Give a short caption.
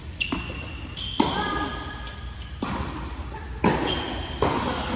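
Tennis rally on an indoor hard court.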